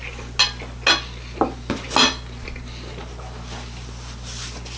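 Knife and fork clinking against a plate as steak is cut: five sharp clinks over about two seconds, the last the loudest.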